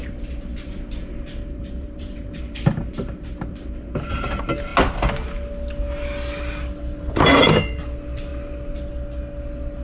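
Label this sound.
dishes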